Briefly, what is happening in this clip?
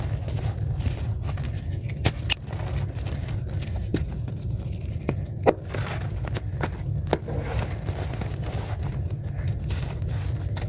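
A dry, gritty clod crushed and crumbled between bare hands: continuous crunching and crackling with many sharp snaps as pieces break off, and grit pouring onto the dusty floor. A steady low hum runs underneath.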